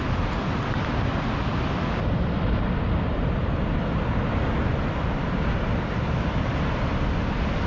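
Wind rumbling on the microphone: a steady, low roar with some hiss over it.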